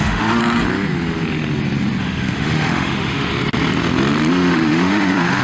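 Motocross bike engines revving as the bikes pass on the track, their pitch rising and falling again and again as the riders work the throttle.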